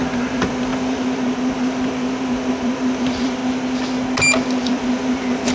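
A steady low electrical hum from the videotape editing equipment, with one brief click about four seconds in.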